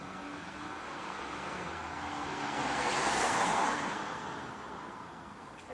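A road vehicle passing close by: the hiss of its tyres and engine swells to a peak nearly three and a half seconds in, then fades away.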